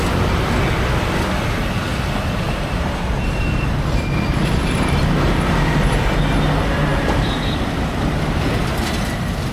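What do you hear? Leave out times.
Steady city street traffic noise: motor vehicle engines running and passing close by.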